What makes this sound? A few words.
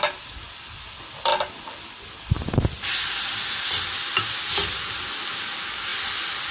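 frying food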